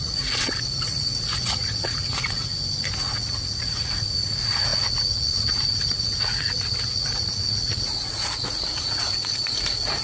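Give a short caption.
A steady, high-pitched insect drone runs throughout. Scattered rustles and snaps of stiff pineapple leaves being brushed and handled come over it.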